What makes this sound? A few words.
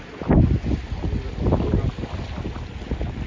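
wind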